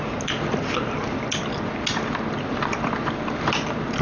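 Close-miked eating sounds: a person chewing food, with a scattering of sharp wet mouth clicks and smacks, four of them louder than the rest.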